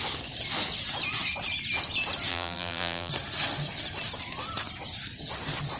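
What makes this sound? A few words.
rooster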